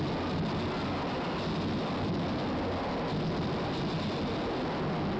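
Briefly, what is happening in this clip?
A loud, steady engine drone with a constant low hum and a dense noisy rush over it, unchanging throughout.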